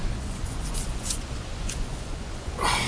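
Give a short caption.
Steady low rumble of wind and surf, with light clicks and scrapes of a filleting knife cutting through a kingfish on rock.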